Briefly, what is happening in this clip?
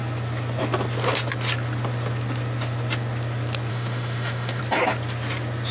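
Kapton tape being handled at a workbench: a few light crackles and clicks.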